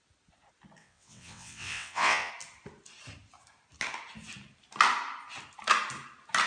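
American Staffordshire Terrier puppy playing with a dried chew ear on a tile floor: a run of sharp slaps and scuffles as the ear and paws hit the tiles, about five loud ones starting two seconds in.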